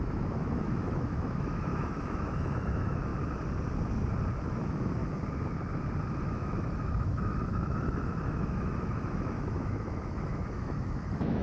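Wind buffeting the microphone: a steady low rumbling rush, with a faint high whine through the middle. Near the end the sound changes abruptly to a brighter rush.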